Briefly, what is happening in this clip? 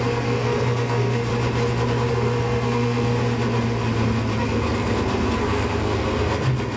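Opel Kadett C's engine running at steady revs, heard from on board the car.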